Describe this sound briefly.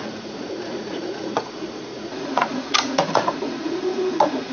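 Hard 3D-printed plastic parts being handled on a flexible steel print sheet, giving sharp clicks and knocks at irregular intervals, some in quick clusters.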